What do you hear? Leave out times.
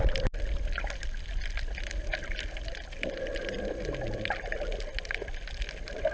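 Water sloshing and gurgling, heard muffled through a GoPro's waterproof housing held underwater.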